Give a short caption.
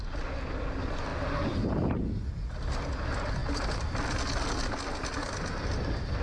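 Mountain bike ridden fast down a dry dirt jump trail, heard from the rider's camera: steady wind rush over the microphone mixed with tyre roar on dirt and the rattle of the bike over rough ground, broken by a few brief lulls.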